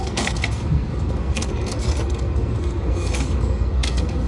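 Irregular light clicks and clinks of small hard objects being handled, several times a second at moments, over a steady low rumble.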